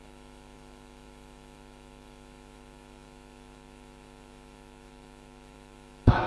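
Steady electrical mains hum, a buzz made of a stack of even tones carried on the audio feed. About five and a half seconds in, a sudden loud bang cuts in and dies away over about half a second.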